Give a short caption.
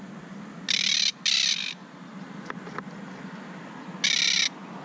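Monk parakeets giving loud, harsh squawks.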